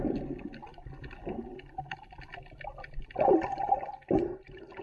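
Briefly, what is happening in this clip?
Muffled water sloshing and gurgling against an action camera held underwater, with many small clicks and knocks.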